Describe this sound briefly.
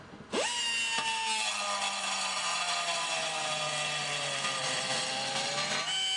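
Handheld grinder with a sanding disc, worked against a sheet-metal tank panel.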